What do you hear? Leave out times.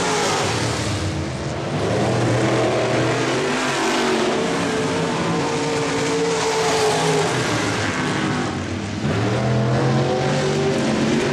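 Dirt late model race cars' V8 engines running hard around a dirt oval, the engine pitch climbing and falling in a repeating cycle as the cars lap.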